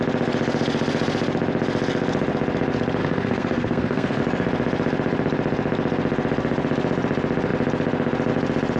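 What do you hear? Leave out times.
Boat engine running steadily at idle, a continuous hum that holds the same pitch and level throughout.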